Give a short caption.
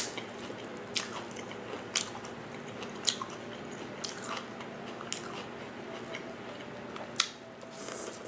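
Close-miked eating.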